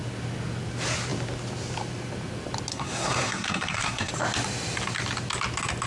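Computer keyboard typing: a quiet pause, then a quick run of keystrokes starting about two and a half seconds in, over a faint steady hum.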